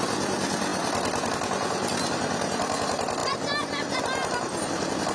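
Motorised cotton carding machine running with a fast, steady rattle as it fluffs cotton for quilt filling.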